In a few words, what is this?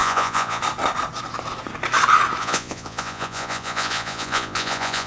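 sandpaper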